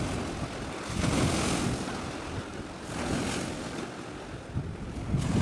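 Wind buffeting the microphone in gusts over the wash of sea waves, swelling about every two seconds.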